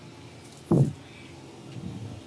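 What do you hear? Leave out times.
Small metal clicks and taps as parts are fitted to a circular saw.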